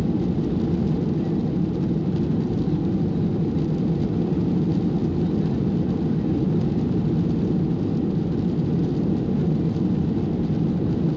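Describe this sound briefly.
Boeing 737-800's twin CFM56 jet engines at high power, heard from inside the cabin during the takeoff roll, with the rumble of the wheels on the runway. A loud, steady, deep noise.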